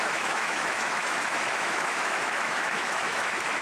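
Large audience applauding: dense, steady clapping from a big crowd.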